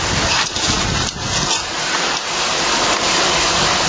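Raw spot prawns sizzling on a grill grate over a fire: a steady hiss with scattered sharp crackles.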